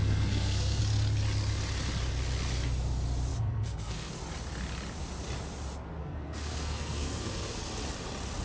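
Turbocharged EJ20 flat-four of a Subaru Legacy tuned by STi, idling at the exhaust with a steady low hum and a constant hiss over it. The engine's hum drops away about three and a half seconds in, leaving mainly the hiss.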